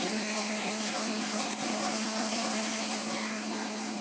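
Boat engine running steadily: a constant low hum under a loud rushing noise.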